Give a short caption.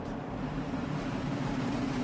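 Volkswagen Golf R32 Mk5's 3.2-litre VR6 engine heard at the exhaust.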